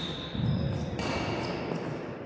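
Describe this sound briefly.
Badminton rally: badminton rackets sharply striking a shuttlecock several times.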